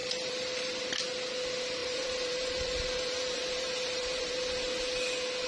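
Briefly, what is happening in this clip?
Steady machine hum and hiss with a constant mid-pitched whine while no arc is struck.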